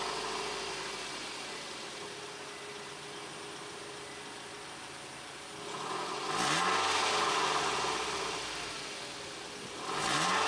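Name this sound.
car engine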